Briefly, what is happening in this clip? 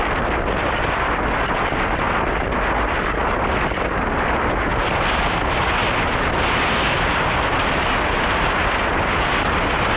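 Loud, steady wind noise buffeting the microphone of a camera on a moving bicycle: an unbroken rush of air, heaviest in the deep end.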